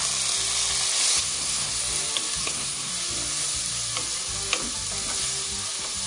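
Diced red onions sizzling in hot oil in a nonstick pan while a wooden spatula stirs them. The spatula gives several short knocks and scrapes against the pan now and then.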